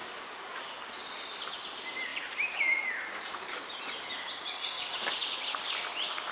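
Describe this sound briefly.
Birds chirping and singing in many short, quick calls, with a few faint clicks.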